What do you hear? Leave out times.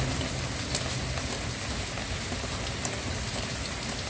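Steady rain falling on a hard surface.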